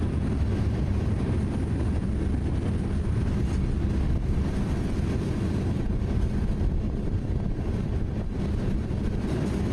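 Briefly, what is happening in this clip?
Loaded crude-oil tank cars and other freight cars rolling past on steel rails, a steady heavy rumble of wheels on track.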